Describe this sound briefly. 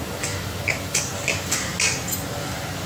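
Scissors snipping a thin metal sheet.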